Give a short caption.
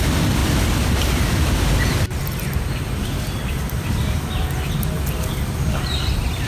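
Outdoor noise with a low wind-like rumble on the microphone and a few faint bird chirps.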